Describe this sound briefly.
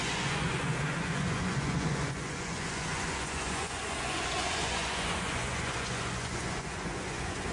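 Thunderstorm: heavy rain falling with long rolls of thunder.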